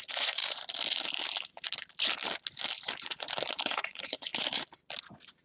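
Foil wrapper of a 2014 Bowman trading-card pack being torn open and crinkled by hand: a run of crackling rustles, loudest about two and a half seconds in, that stops about half a second before the end.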